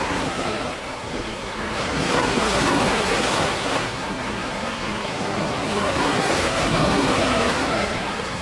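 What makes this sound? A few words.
ocean waves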